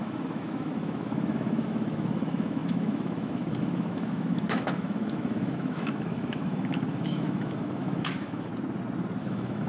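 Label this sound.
lumber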